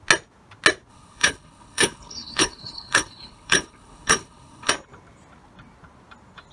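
Hammer striking a socket extension bar held on a piston crown, tapping the piston down through a ring compressor into a cylinder bore of a BMW M57 straight-six diesel block. Nine sharp metallic taps at an even pace, nearly two a second, stop about four and a half seconds in.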